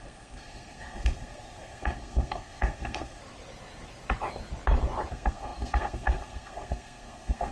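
Pen writing and tapping on a surface: a dozen or so short, irregular taps and clicks, the loudest about four and a half seconds in, over quiet room tone.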